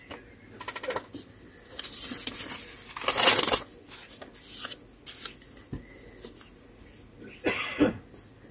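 Paper rustling as the pages of an old book are handled and turned. The longest rustle builds to its loudest near three and a half seconds in, with a short one about half a second in and another near the end.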